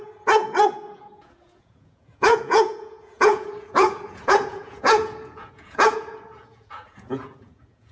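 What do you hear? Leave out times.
A dog barking repeatedly in quick runs of short, sharp barks.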